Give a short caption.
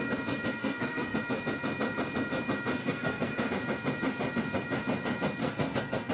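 Steam locomotive working hard as it passes close by, its exhaust beats coming fast and even over the rumble and clatter of the train's wheels.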